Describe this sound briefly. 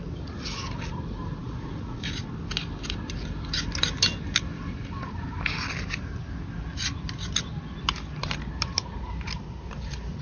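Irregular sharp clicks and clacks of hard plastic and metal parts being handled as a plastic keyless drill chuck is fitted onto an old drill.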